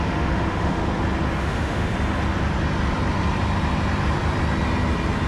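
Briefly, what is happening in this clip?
Heavy diesel engine of a Cat 730 articulated dump truck idling steadily.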